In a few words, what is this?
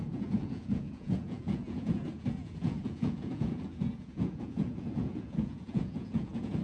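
drums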